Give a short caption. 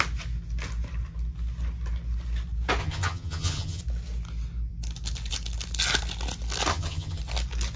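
Plastic shrink-wrap and foil trading-card packs crinkling and tearing, a run of irregular rips and rustles as a card box is unwrapped and its packs are ripped open.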